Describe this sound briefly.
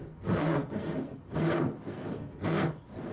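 Hand saw cutting through wood.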